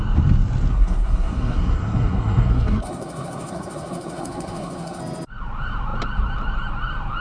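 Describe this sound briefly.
Police siren warbling quickly up and down over a low rumble.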